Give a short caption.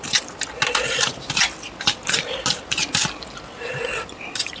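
Close-miked eating of chicken curry and rice by hand: wet chewing, lip smacks and squelching.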